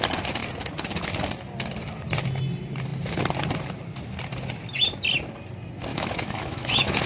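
Budgies flapping and fluttering inside a small wire cage as more birds are put in by hand. A few short, high budgie calls come in the second half.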